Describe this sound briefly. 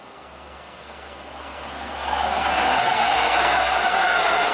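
Bilevel commuter train passing close on the near track, cab car leading.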